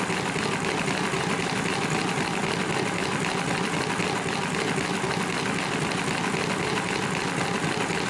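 Miniature multi-cylinder model engine running steadily, with a fast, even mechanical clatter that stays the same throughout.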